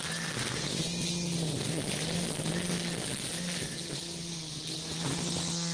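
Milwaukee M18 Fuel cordless brushless string trimmer running at speed, its motor whine sagging in pitch again and again under load and recovering as the spinning line cuts through weeds, with a strong hiss from the whipping line.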